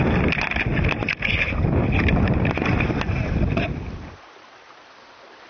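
Wind rushing over the microphone and water splashing around a kayak as a hooked fish thrashes at the surface, with several sharp knocks. The sound fades out about three and a half seconds in.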